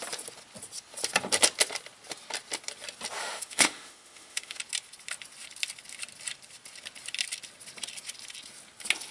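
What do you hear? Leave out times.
Gloved hands handling a distributor cap and its spark plug wires: irregular small clicks, taps and rubbing of plastic and rubber.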